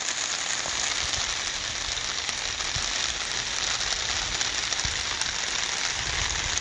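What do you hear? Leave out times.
Rain falling on a fabric canopy roof.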